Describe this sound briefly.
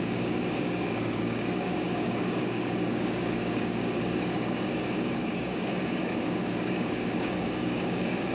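JCB 3DX backhoe loader's diesel engine running steadily under load as the backhoe digs, heard close by.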